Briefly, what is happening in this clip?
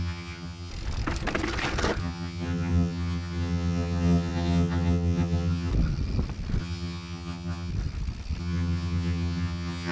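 Rocky Mountain 790 MSL mountain bike riding down a dry, stony dirt trail: tyres rolling over dirt and loose stones, with short knocks and rattles from the bike over bumps. Wind rumbles on the camera's microphone throughout.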